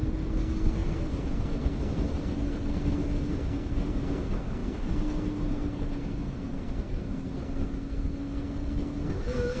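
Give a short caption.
Motorcycle engine accelerating, its pitch climbing in steps.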